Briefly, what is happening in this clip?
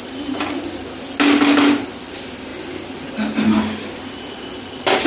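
Wooden spatula stirring and scraping through thick yogurt gravy in a non-stick kadai.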